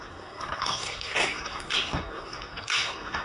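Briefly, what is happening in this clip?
A person chewing and biting a mouthful of pounded yam fufu with black soup, eaten by hand.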